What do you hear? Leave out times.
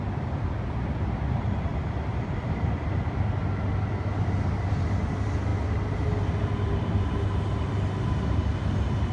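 E3 series Shinkansen train standing at the platform with its onboard equipment humming steadily.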